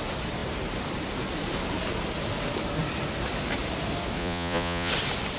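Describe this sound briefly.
Steady, high-pitched drone of forest insects.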